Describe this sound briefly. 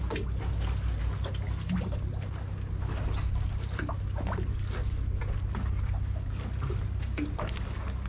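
Harbour water lapping and trickling against a moored fishing boat's hull and the quay wall, with irregular small splashes over a steady low hum.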